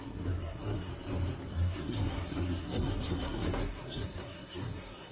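The blade-height mechanism of a cheap benchtop table saw being wound down by hand, with an uneven rubbing and grinding and a pulsing low rumble as the blade lowers.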